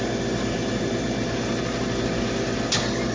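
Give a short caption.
Coffee vending machine dispensing into a paper cup: a steady electric hum from its motor and pump.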